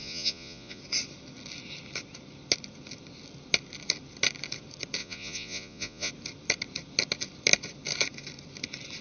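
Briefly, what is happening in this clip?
A small pick and plastic tool scraping old screen adhesive off a phone's front frame.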